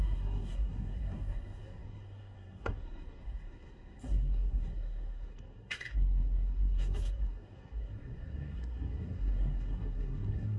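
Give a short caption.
Squeegee scraping and rubbing over the transfer paper of a vinyl decal on a truck door, with a few sharp scrapes, under a loud low rumble that comes and goes.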